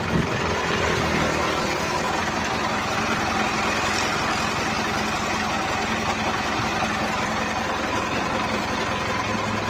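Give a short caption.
Forklift engine running steadily.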